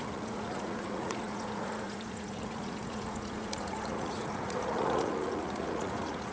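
Steady running-water noise with a low steady hum underneath, from the cooling-water circulation for a distillation condenser.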